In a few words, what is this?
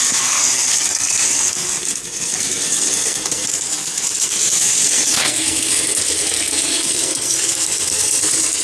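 model tram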